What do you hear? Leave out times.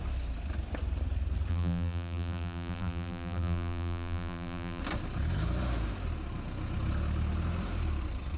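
Steyr-Puch Pinzgauer 4x4 off-road truck engine working at low speed over rough ground, revving up and falling back in repeated surges.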